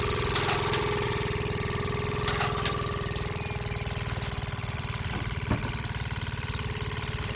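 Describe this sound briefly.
Small engine running steadily, as the miniature model single-cylinder engine belt-drives a toy press, with a few sharp clicks now and then.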